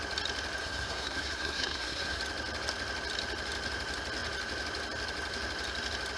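Brother sewing machine running steadily, stitching around the edge of a fabric appliqué, with an even hum and a fast, regular needle rhythm.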